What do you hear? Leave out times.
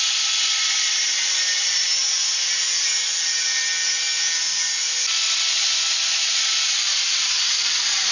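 Sharp knocks and clanks of steel parts and tools being handled.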